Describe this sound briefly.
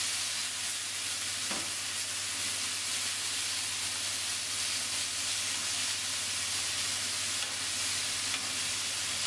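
Thinly sliced pork sizzling in a hot frying pan as it is stir-fried with chopsticks: a steady frying hiss with a few sharp clicks of the chopsticks against the pan.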